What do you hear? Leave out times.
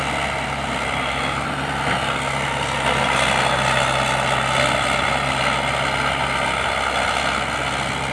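Diesel engine of a small Komatsu crawler excavator running hard while it digs and loads soil, its note and load shifting as the hydraulics work the boom and bucket.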